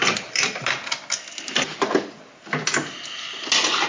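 Irregular plastic clicks and rattles as electrical connectors and bulb holders are unplugged from the back of a BMW E39 headlight, with the sharpest click near the end.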